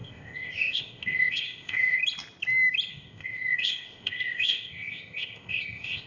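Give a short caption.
Caged white-rumped shamas (murai batu) singing almost without pause: loud, varied whistled phrases with rising and falling glides and quick trills.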